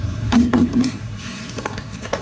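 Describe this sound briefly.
Metal parts of a vacuum brake booster being handled.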